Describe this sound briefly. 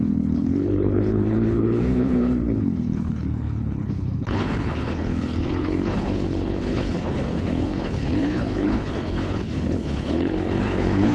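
Off-road vehicle engine running under way, its pitch rising and falling again and again as it revs up and eases off.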